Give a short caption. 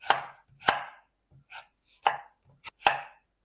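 Chef's knife slicing a raw carrot on a wooden cutting board: crisp cuts that each end in a knock on the board.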